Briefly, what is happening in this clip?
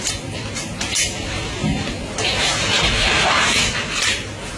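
Metal door chain lock being worked loose by hand, clinking and clicking against its slide track: several sharp clicks.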